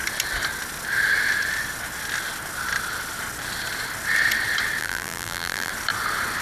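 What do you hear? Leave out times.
Bicycle being ridden on a tarmac path: steady tyre and drivetrain noise with three short sharp clicks from the bike.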